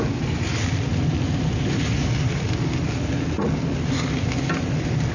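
Bacon-wrapped steak rolls sizzling on a hot grill grate, a steady hiss. Metal tongs clack once sharply against the grate about halfway through, with a few lighter ticks.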